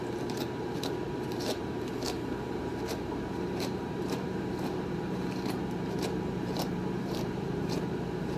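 Brush strokes through a Yorkshire terrier's long, silky coat: short crisp swishes, irregular, about two or three a second, over a steady low hum.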